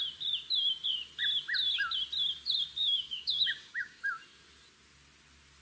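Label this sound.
bird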